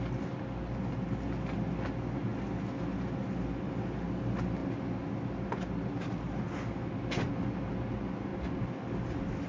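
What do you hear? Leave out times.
A vehicle engine idling steadily, with a few sharp knocks over it.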